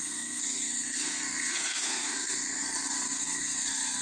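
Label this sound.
brush cutter engine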